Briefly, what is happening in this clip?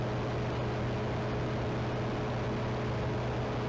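Engine of a light powered aircraft droning steadily at constant speed in flight, over a constant rush of air noise.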